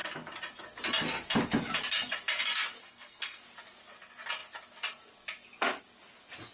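Metal clicks and rattles of an old railroad kerosene lantern, wire bail handle and metal frame, being handled and taken down. There is a busy clatter about one and a half seconds in, then scattered clicks and one sharp click near the end.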